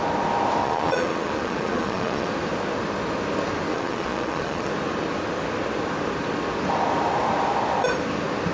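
Motorola MBP38S-2 baby monitor parent unit giving two short beeps, about seven seconds apart, as its pan arrow button is pressed. A faint hum lasts about a second before each beep, over a low hiss.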